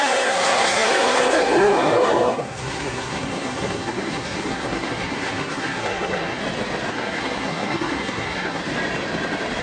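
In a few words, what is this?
freight train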